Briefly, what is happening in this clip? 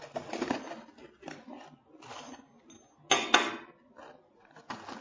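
A small cardboard box being opened by hand and its crumpled kraft-paper packing rustling and crinkling as it is pulled out, in irregular bursts with a few sharp clicks.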